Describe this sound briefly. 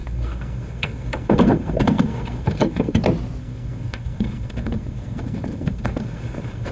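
Mostly quiet, with faint scattered clicks and taps of a Phillips screwdriver and a card reader being handled in an ATM's metal chassis during installation.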